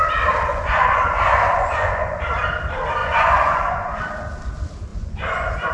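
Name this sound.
beagle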